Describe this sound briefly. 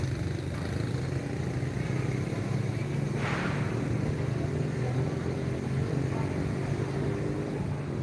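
Night street traffic noise: a steady low engine hum, as of a vehicle idling, with motorbikes and traffic in the street below.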